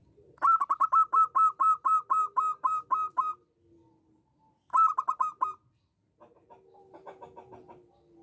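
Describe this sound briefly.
Zebra doves calling.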